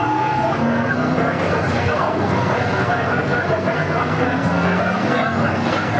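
Street stock race car's V8 engine idling, with indistinct voices talking over it.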